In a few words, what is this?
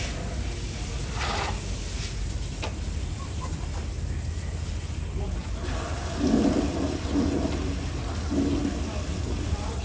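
water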